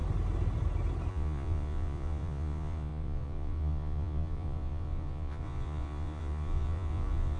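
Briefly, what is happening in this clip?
Steady low rumble of a Freightliner Cascadia semi truck's engine and road noise, heard from inside the cab as it rolls slowly in traffic.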